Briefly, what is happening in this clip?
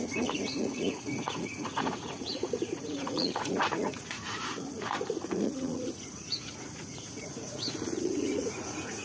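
Racing pigeons cooing.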